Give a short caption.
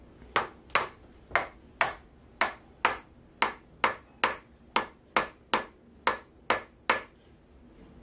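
Tok sen hammer massage.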